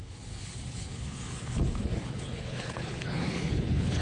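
Wind buffeting a GoPro's microphone: an uneven low rumble throughout, with a soft bump a little under two seconds in.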